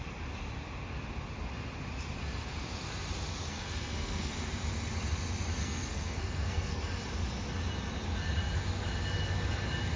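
Bombardier ALP45DP dual-mode locomotive running on diesel as it approaches, a steady low rumble that grows gradually louder. A faint high whine joins in the last few seconds.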